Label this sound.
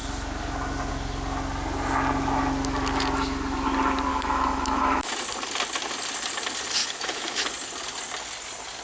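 wagon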